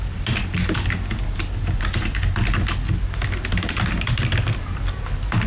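Typing on a computer keyboard: a run of irregular keystrokes, with a louder click near the end, over a steady low hum.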